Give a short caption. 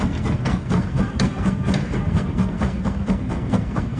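Steam tank locomotive pulling away with its train.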